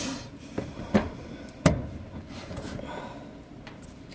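Chicken pieces faintly sizzling in oil in a small steel pot heated by oil-lamp wicks, with a few sharp clicks, the loudest about two seconds in.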